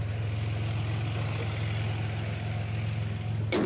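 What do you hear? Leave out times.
Car engine and road noise heard from inside the cabin while driving.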